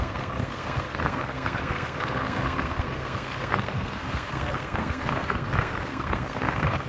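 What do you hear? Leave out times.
Small motorboat's engine running steadily under way, a constant low drone, with wind buffeting the microphone in irregular gusts over it.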